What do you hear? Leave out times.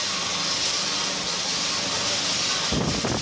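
Steady hissing machinery noise of a canning production line running, with a faint steady hum and a few low thuds.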